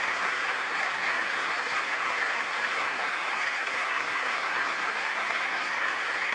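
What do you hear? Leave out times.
A large audience applauding, a dense steady clapping that holds at an even level throughout.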